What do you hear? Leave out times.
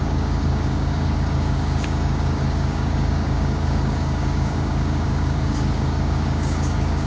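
Zero-turn riding mower's engine running steadily.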